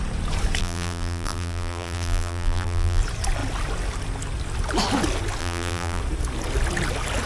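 Water sloshing and trickling around people moving in water, over a steady low rumble, with a louder splash about five seconds in.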